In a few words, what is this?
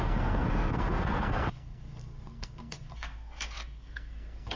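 street traffic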